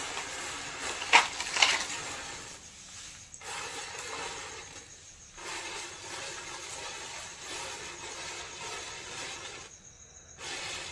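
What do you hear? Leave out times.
Row of matchsticks catching fire one after another, hissing and fizzing in spurts that start and stop.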